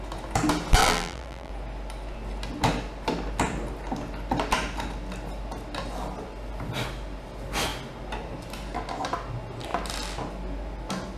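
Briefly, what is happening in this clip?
Drilled holes in an aluminium print-bed plate being deburred by hand with a thick steel drill bit: irregular scraping clicks and clinks of steel on aluminium, with a few knocks as the plate is handled.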